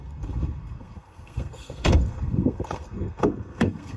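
Vauxhall Insignia tailgate shutting with a heavy thump about two seconds in, then sharp clicks near the end as a rear door handle and latch are opened.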